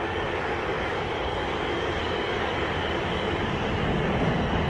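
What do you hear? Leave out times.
Airbus A320's CFM56 turbofan engines at takeoff thrust as the jet takes off and climbs away: a steady jet roar.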